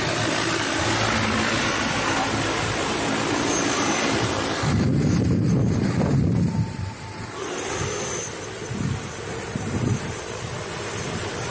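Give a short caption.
A multirotor agricultural seeding drone's rotors buzzing as it flies over the rice field. Gusts of wind buffet the microphone.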